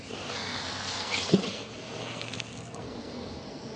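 A fishing magnet on a rope cast into a river: a hiss as the rope pays out, then a short plunk as the magnet hits the water about one and a half seconds in, followed by a steady light wash of water and wind noise.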